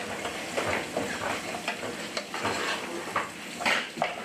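Chopped onion, garlic and peppers sizzling in a saucepan on a gas hob while being stirred with a wooden spoon, which clicks and scrapes against the pan irregularly.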